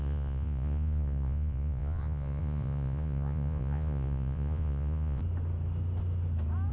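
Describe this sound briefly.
Honda Talon side-by-side's parallel-twin engine running at low, steady revs while driving a dirt trail, its pitch dipping and picking up again a few times with the throttle.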